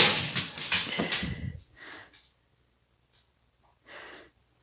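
A large dog moving about on a laminate floor, with a burst of scuffling and thumps in the first two seconds. Then come two short breathy huffs, the second about four seconds in.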